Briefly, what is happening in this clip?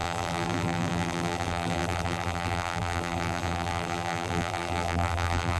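Fire truck's Detroit Diesel Series 60 engine running steadily at idle.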